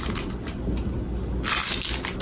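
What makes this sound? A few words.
plastic bag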